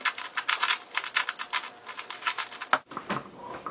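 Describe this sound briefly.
FII 3x3 speedcube lubricated with shock oil being turned rapidly one-handed: fast runs of plastic clicking as the layers snap round, broken by short pauses, with a few louder knocks.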